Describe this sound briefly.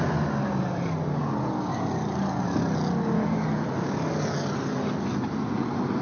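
A pack of BriSCA F1 stock cars racing, their V8 engines running at high revs, the engine notes repeatedly sliding down in pitch as cars go by.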